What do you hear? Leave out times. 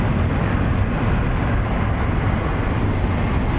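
Double-stack intermodal freight train's container cars rolling past: a steady rumble of steel wheels on the rails.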